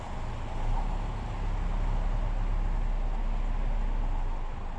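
Estate car towing a motorcycle trailer driving slowly past and away over brick paving: a steady low engine and tyre rumble.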